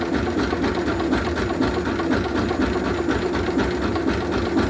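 Small boat engine running steadily, with a rapid, even mechanical chatter.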